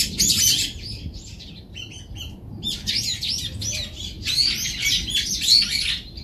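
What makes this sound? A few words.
songbirds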